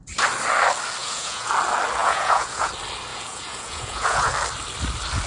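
Water spraying steadily against a container as it is rinsed out, a loud hiss that starts abruptly just after the beginning.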